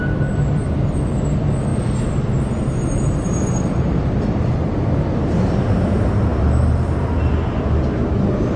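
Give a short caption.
Street traffic noise: the steady rumble of passing cars, trucks and buses.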